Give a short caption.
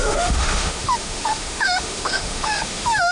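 Golden retriever puppy whimpering: a quick string of about ten short, high whines that bend up and down in pitch.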